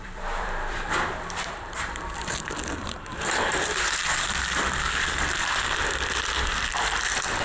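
Crackling, rustling noise full of small clicks, growing louder about three seconds in.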